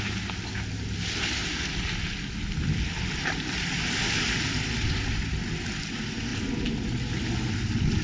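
Wind buffeting the microphone, a steady low rumble with a soft hiss that swells and fades, and a few faint taps.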